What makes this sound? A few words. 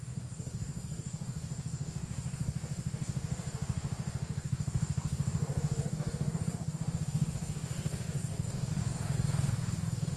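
engine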